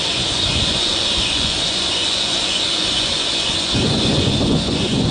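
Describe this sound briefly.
Class 47 diesel locomotive's Sulzer twelve-cylinder engine running as it draws its coaches slowly in, with a steady high-pitched whine over it. Wind buffets the microphone in gusts.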